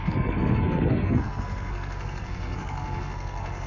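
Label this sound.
tractor engine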